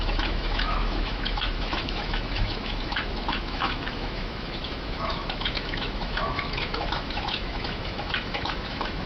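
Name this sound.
clicks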